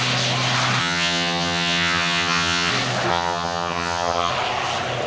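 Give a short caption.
Shorts Tucano T.1's turboprop engine and propeller running at power on the runway.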